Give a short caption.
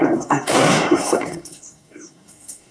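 Wooden spatula working freshly scalded rice flour dough in a nonstick pan.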